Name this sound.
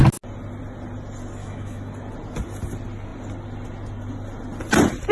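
balloon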